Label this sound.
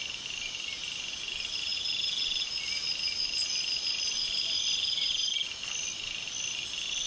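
insects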